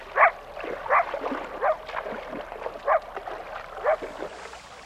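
Coyotes giving a series of about five short barks, roughly a second apart, each dropping in pitch. These are alarm barks that rally the pack at the den and intimidate an intruding wolf.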